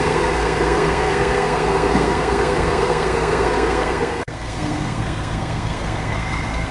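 Diesel engine of a Mercedes-Benz-chassis Marcopolo G8 double-decker coach running steadily at idle, with a sudden break about four seconds in.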